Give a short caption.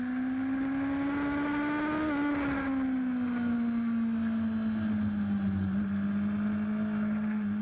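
Superbike engine heard on-board at racing pace, its revs rising and falling through corners.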